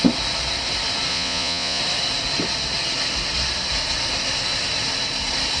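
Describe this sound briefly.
Large sawmill band saw cutting lengthwise through a log slab: a steady hiss of the blade running through the wood.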